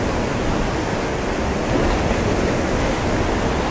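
Steady rushing wash of sea waves, with wind buffeting the microphone in a low rumble.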